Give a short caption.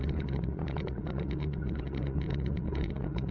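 Textron Havoc X UTV engine running while driving on a dirt trail.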